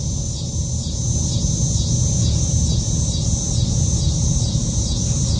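Insects, crickets by the sound of it, trilling steadily in the background: a high, evenly pulsing trill over a low rumble of room noise.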